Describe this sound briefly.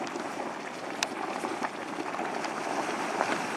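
Spasmodic Geyser splashing and churning in its crater.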